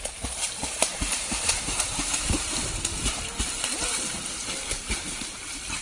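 A dog splashing and scrambling through a shallow stream at the foot of a small waterfall, with irregular splashes and paw knocks on wet rock over the steady rush of falling water.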